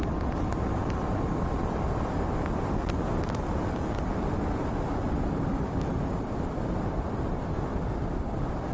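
Motorcycle riding at steady speed: loud wind rush and road noise over the rider's microphone, with the TVS Apache RR 310's single-cylinder engine running underneath as a faint steady tone.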